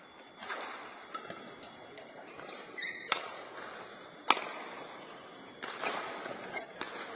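Badminton rackets striking a shuttlecock during a rally: several sharp hits about a second apart, the loudest about four and a half seconds in, with players' footwork on the court floor between strokes.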